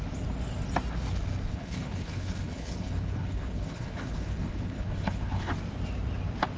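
Kitchen knife slicing Roma tomatoes on a cutting board, with a few sharp taps of the blade on the board, over a steady low rumble.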